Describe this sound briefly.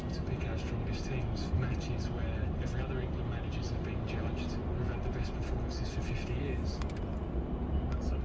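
Steady deep road and engine rumble inside a car cruising at motorway speed, with faint talk from the car radio underneath.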